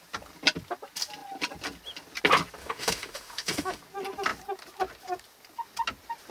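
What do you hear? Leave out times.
A small flock of domestic chickens clucking softly in short, scattered calls, with many sharp clicks and taps throughout.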